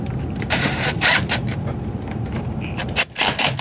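PVC drain fitting being worked into its freshly primed and glued hub: plastic scraping on plastic, then from about three seconds in a quick run of sharp knocks, about four a second, as the joint is driven home.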